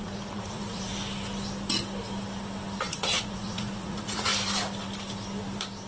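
Steel spoon stirring and scraping boiled potatoes and spices in a stainless steel bowl, with several sharp clinks of spoon on steel. A steady low hum runs underneath.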